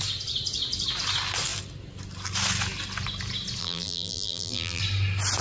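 Dry leaf litter and a plastic tent tarp crunching and rustling in short bursts as they are handled, with faint high chirping behind.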